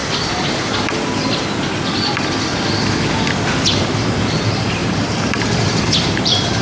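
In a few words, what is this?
bird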